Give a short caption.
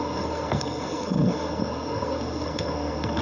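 A metal snap-off utility knife nicking into the corner of paper-covered mat board.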